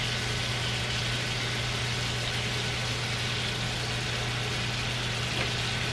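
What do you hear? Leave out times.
Steaks searing in butter in a cast-iron skillet, a steady sizzle, with a constant low hum underneath.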